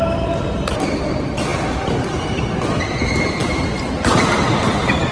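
Badminton rackets striking a shuttlecock, about four sharp smacks with the loudest a little after four seconds in, and short shoe squeaks on the court mat between the strokes.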